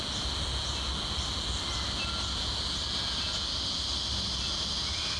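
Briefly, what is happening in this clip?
Insects calling.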